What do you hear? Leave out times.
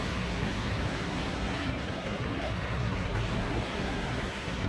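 Steady, even background noise of a machine workshop, with no distinct mechanical rhythm or clatter.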